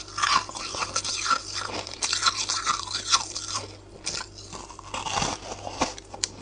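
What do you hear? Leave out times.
A frosty ice block coated in matcha powder, bitten and chewed close to the microphone: a dense run of crisp crunches in quick succession.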